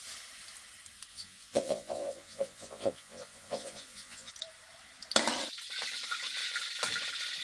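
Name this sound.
frying pan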